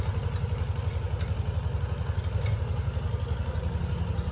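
Workshop machinery running: a steady low throb with fast, even pulses.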